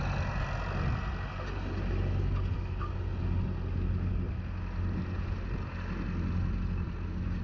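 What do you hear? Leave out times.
Massey Ferguson tractor's diesel engine running steadily, a constant low drone that barely changes in level.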